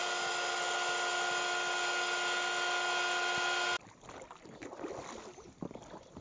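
Electric air pump running steadily as it inflates an inflatable boat, a constant whine over a hiss of air. It cuts off abruptly about three and a half seconds in, leaving faint scattered small knocks and rustles.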